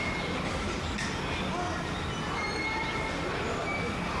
Theater, Dnipro, Ukraine - Theater - Outdoors [Dnipro]